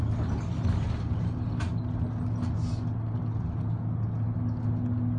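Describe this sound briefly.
Kanto Railway route bus running, heard from inside the passenger cabin: a steady low engine drone with a few light rattles.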